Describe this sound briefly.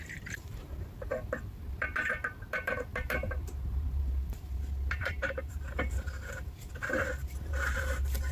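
Liquid poured through a metal funnel into a small brass stove tank, the gurgle rising in pitch as the tank fills. Before and after it come small metallic clicks and taps as brass fittings and the filler cap are handled and screwed on.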